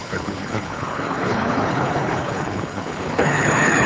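Military radio static hissing on an open channel between transmissions, with faint whistles gliding in pitch. About three and a half seconds in, the hiss jumps louder and a high whistle comes in, slowly falling in pitch.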